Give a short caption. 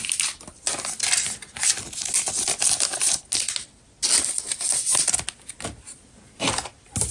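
A MetaZoo Wilderness trading card booster pack being torn open, its wrapper crinkling, with irregular rustles and taps of the cards being handled.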